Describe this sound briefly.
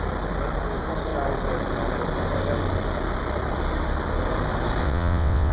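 Loud, steady outdoor noise.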